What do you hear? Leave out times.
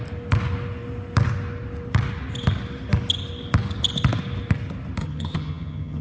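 A basketball dribbled hard on a hardwood gym floor.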